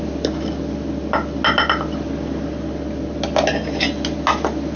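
A flour scoop clinking against a glass mixing bowl as flour is scooped out, about ten light, separate clinks, the loudest pair about one and a half seconds in.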